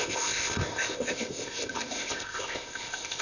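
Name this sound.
rasping sound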